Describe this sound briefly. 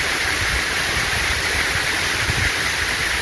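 Waterfall rushing steadily, a dense hiss of falling water. The sound drops out for an instant a few times.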